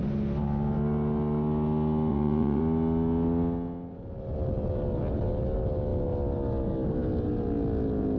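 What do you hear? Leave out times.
Onboard sound of an Aprilia sport bike's engine at hard throttle on track, its pitch climbing and dropping back in steps with each upshift, with wind rush.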